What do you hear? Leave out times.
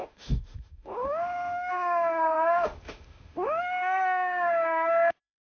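Grey kitten giving long, drawn-out yowling meows, four in a row; the first falls in pitch.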